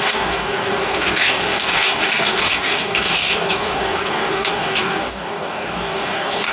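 Sunglasses being handled and slotted into a felt wall organizer: scattered light clicks and rustles over a steady hum.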